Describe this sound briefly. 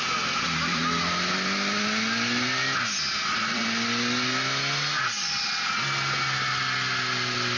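Turbocharged Suzuki Bandit 1200 air/oil-cooled inline-four running hard on a roller dyno, its revs climbing and dropping sharply several times.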